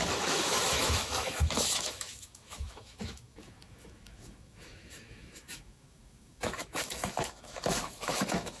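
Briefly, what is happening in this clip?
Paper sheets and plastic packaging being handled and rustled, in stop-start bursts with many sharp taps and clicks and a few quiet pauses.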